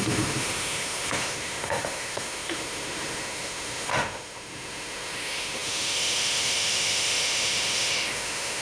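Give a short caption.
Chicken pieces and diced vegetables sizzling as they fry in butter and oil in a pot, while a wooden spoon stirs them and knocks lightly against the pot now and then.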